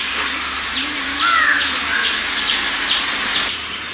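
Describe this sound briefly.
Birds chirping.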